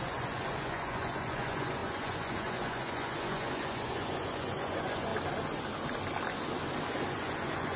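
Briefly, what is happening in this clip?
Muddy runoff water rushing steadily over a concrete edge into a borewell recharge pit and churning inside it.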